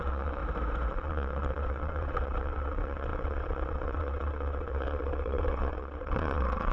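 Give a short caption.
Small off-road vehicle's engine running as it drives along a rough dirt trail, with rattling and clattering over the bumps.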